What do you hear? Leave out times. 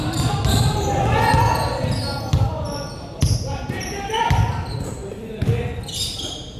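Basketball bouncing on a hardwood gym floor during play, a series of sharp knocks, mixed with players' shouts echoing in a large sports hall.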